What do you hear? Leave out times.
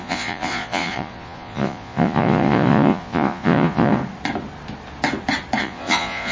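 Metal spoon stirring food in a ceramic bowl, clinking and scraping against the sides in quick repeated strokes.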